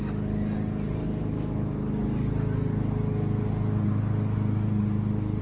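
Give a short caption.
A steady low hum from an engine or motor running continuously, holding an even pitch throughout.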